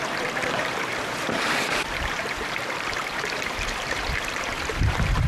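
Steady rush of a small hillside stream and waterfall. Wind starts buffeting the microphone with a low rumble about four and a half seconds in.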